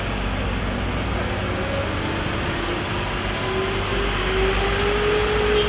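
Vehicle engines running steadily under a broad noisy rumble, with one engine's note slowly rising from about halfway through and then holding.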